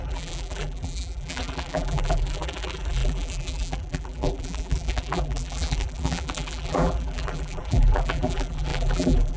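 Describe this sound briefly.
Reformed gym chalk crushed and crumbled by hand: dry crunching and crackling of chalk chunks breaking into grit and powder, with a few sharper snaps among them.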